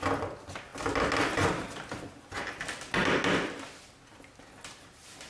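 Split spruce root being pulled by hand through stitching holes in birch bark, sewing a bark panel seam: a few drawn-out rustling, scraping pulls, the loudest about three seconds in.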